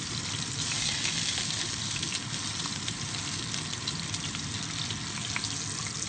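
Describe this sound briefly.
Hamburger steak patties sizzling steadily in a frying pan alongside sliced onions and red peppers, with a few sharp clicks scattered through.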